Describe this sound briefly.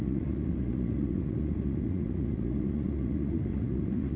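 Steady low rush of cabin noise inside a Boeing 737-800 in flight: airflow and the hum of its CFM56-7B turbofan engines, even throughout.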